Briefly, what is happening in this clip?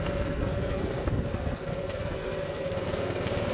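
Baja 200cc minibike's small single-cylinder engine running at a steady, even speed while the bike rolls across grass.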